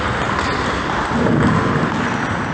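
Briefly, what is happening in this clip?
Table tennis ball being struck by bats and bouncing on the table, a few short sharp ticks.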